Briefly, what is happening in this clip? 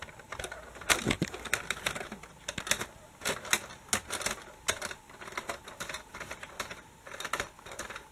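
Plastic wheels of a toy regional train clicking and rattling irregularly as it is pushed by hand along plastic Lego-style track.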